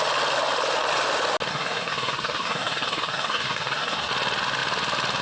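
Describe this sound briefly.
Eurocopter AS350 B2 Esquilo helicopter running with its main rotor turning: steady turbine and rotor noise from its single Turbomeca Arriel turboshaft.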